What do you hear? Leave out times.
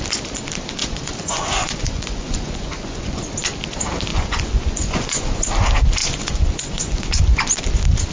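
Small birds pecking and hopping on seed close by: rapid, irregular clicks and taps of beaks and feet in the seed.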